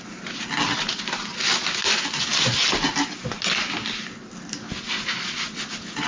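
Soft rustling and handling noise of a mesh-back baseball cap being pulled on, taken off and pulled on again, with a few light taps and clicks, the sharpest about one and a half seconds in.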